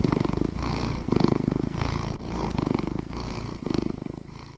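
A domestic cat purring, in about five swells that rise and fall with its breaths, cutting off suddenly near the end.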